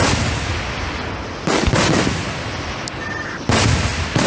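Aerial fireworks shells bursting in quick succession: about five sharp booms at irregular intervals, each trailing off over a fraction of a second.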